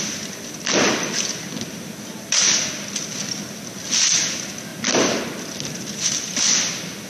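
Marine silent rifle drill: about six crisp, sharp smacks of rifles being handled and struck, irregularly spaced, each with a short echo in the gymnasium. No commands are spoken.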